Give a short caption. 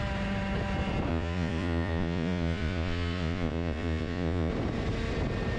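Old IAME two-stroke kart engine at racing speed, its pitch climbing as it accelerates and falling back as it slows for the corners, several times over.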